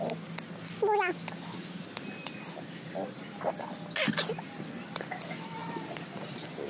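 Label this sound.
bird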